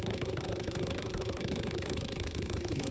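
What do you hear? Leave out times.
Bücker Jungmann biplane's engine ticking over at low power as the aircraft taxis, a steady, evenly pulsing run.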